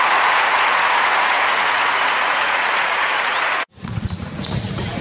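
Steady applause that cuts off abruptly about three and a half seconds in. It is followed by the sounds of a basketball game in a gym: high squeaks of sneakers on the hardwood floor and sharp thumps of the ball bouncing.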